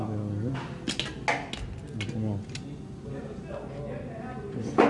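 Sharp metallic clicks and knocks from wheel-weight pliers gripping and prying a clip-on balance weight off the lip of an aluminium wheel rim, a few scattered strikes with the loudest near the end.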